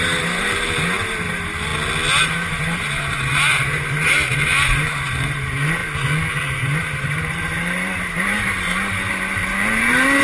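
Snowmobile engine running under way, its pitch dipping and rising with the throttle, with a clear rise in revs about nine and a half seconds in, over a steady rushing noise.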